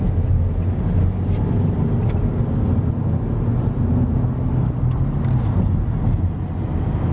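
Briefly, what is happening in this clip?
Road noise inside a moving car's cabin at highway speed: a steady low rumble of tyres and engine.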